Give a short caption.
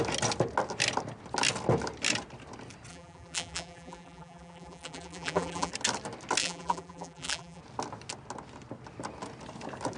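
Tie-down chain links clinking and a Peerless Quikbinder ratchet load binder clicking as the chain is hooked up and the binder is worked by hand. The sound is irregular sharp metallic clicks and jingles.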